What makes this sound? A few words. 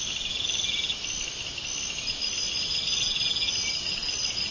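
crickets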